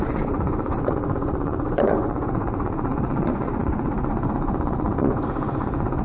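Tractor engine running steadily, with a sharp knock about one and a half seconds in and a few lighter clicks as the screw-on lid of a plastic sprayer tank is worked loose and lifted off.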